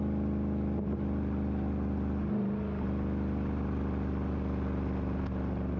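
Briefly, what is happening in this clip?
2000 C5 Corvette's LS1 V8 through a MagnaFlow exhaust, heard at the tailpipes while driving. It accelerates through several gear changes.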